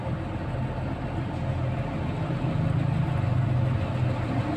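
Engines of lorries and cars in slow, stop-and-go traffic: a steady low engine hum that swells louder from about two and a half to four seconds in as the heavy vehicles creep forward.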